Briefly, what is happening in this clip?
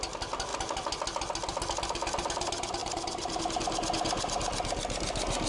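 Circa-1930 Petter S-type two-stroke semi-diesel stationary engine running, firing with a rapid, even beat.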